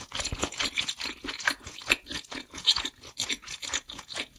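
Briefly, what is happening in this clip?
Chewing of a braised octopus tentacle.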